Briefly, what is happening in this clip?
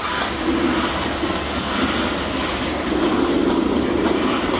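Slow freight train of loaded coal gondolas rolling past, with a steady rumble and clatter of its steel wheels on the rails.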